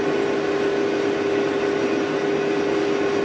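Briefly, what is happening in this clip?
Metal lathe running at about 1200 rpm, taking a thin turning cut on a phosphor bronze bar, with a steady whine from the drive.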